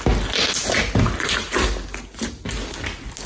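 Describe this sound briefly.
Hands kneading, poking and stretching a large mass of thick slime.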